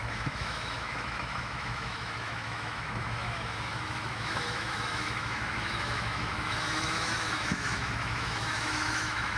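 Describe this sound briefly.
Diesel engine of a Jeep Wrangler YJ running steadily at low revs as it crawls over rocks.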